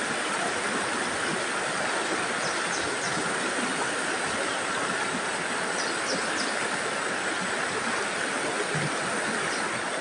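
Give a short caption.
Steady rush of a small stream running over rocks.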